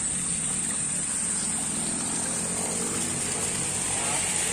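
Small engine running steadily, an even low drone, with water splashing from the well's discharge pipe.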